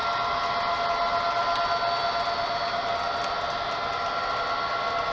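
HO-scale model freight train rolling along the track: a steady whir with a thin whine and a few faint ticks of the wheels on the rails.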